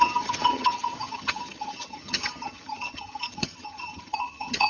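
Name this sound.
sheep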